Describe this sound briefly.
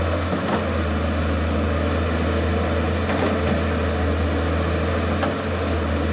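CAT 320D excavator's C6.4 diesel engine running steadily under load as the machine digs.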